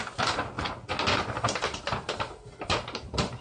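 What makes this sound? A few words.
tapping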